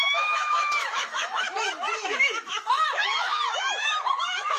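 Several children and adults laughing and shrieking excitedly, many high voices overlapping, with one long held squeal in the first second.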